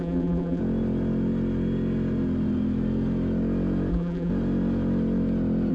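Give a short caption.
CFMOTO 850 ATV engine running at a steady, moderate throttle on a dirt trail, heard from the rider's seat. The engine note dips and rises gently a few times as the throttle is eased and opened.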